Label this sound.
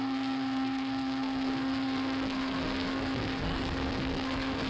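outboard motor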